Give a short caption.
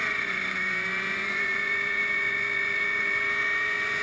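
Small engine of a converted riding lawn tractor with a tall straight exhaust stack, running under load.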